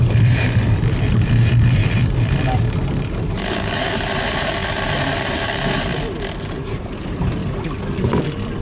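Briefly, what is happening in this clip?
Fishing boat at sea: a steady low rumble of engine and water, with two stretches of rushing hiss and a few sharp knocks on the boat.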